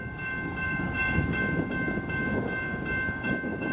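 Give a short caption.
Mixed freight train's hopper and tank cars rolling past with a low rumble and wheel clatter, while a grade-crossing bell rings steadily.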